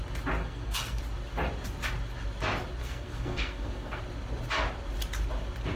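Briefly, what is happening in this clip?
Irregular soft taps and clicks of hands striking and brushing against each other and the body while signing, over a steady low hum.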